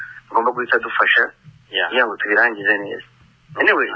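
Only speech: a voice talking in short phrases with pauses, over a faint steady low hum.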